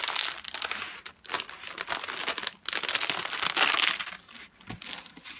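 Thick clear plastic protective film over a diamond painting canvas crinkling and crackling as a hand handles and smooths it, in several bursts with short pauses between.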